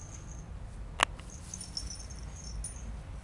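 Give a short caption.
A small dog running over dry, matted grass: faint patter and rustle over a low steady rumble.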